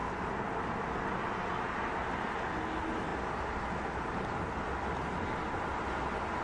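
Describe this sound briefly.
Steady road noise of cars driving at speed on a highway, a hiss of tyres and rushing air.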